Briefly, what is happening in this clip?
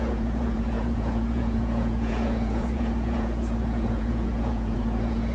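A steady machine hum with one constant low tone, unchanging in level.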